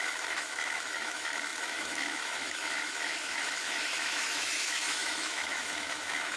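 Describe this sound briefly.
Riding noise picked up by a bicycle-mounted camera: a steady whirring hum from the moving bike, with cars' engines going by close behind.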